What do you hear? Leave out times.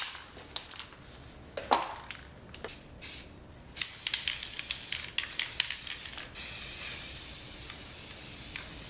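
Aerosol can of Rust-Oleum Painter's Touch Ultra Cover flat black spray paint. It rattles in short bursts of clicks as it is shaken.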